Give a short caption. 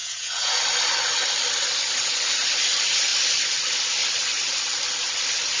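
Wheat dosa batter sizzling as it hits a hot oiled dosa pan and is spread with a steel ladle.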